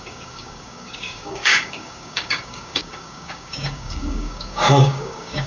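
Electrical connectors clicking together as an e-bike controller is wired to its battery, with one sharp snap about a couple of seconds in. About four seconds in, a low steady hum starts as the 8000 W hub motor begins to turn slowly, and a short loud burst comes just before the end.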